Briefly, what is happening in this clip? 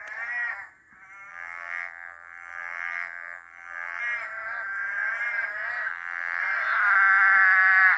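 A loud chorus of many frogs calling over one another.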